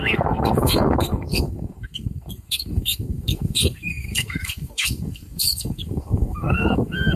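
Baby crab-eating macaque giving short, high, arched cries: one near the start and a quick run of four about six and a half seconds in. Scattered clicks and a low rumble run between the cries.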